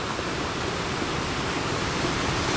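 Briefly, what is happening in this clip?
Ocean waves crashing on a shore.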